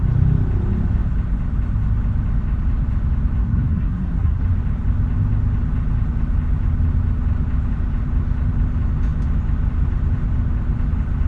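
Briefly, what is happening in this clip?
Irisbus Agora S city bus's diesel engine idling steadily, heard from inside the cabin.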